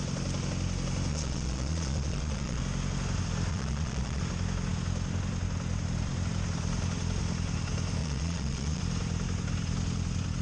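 Motorcycle engine idling steadily at a standstill.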